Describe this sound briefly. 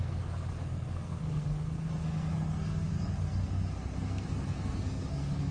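Four-wheel-drive wagons wading through a river crossing, the engines running under load and their note rising and falling as they push through the water, with water splashing around the wheels.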